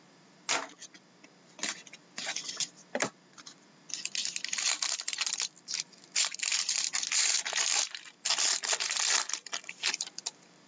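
A trading-card pack's plastic wrapper being torn open and crinkled by hand, in dense rustling spurts through the second half. It is preceded by a sharp click and a few lighter handling rustles.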